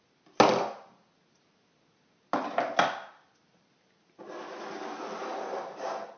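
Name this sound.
knocking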